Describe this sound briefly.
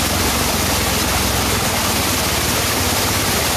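Small, shallow forest stream running over rocks in little cascades: a steady, even rushing of water.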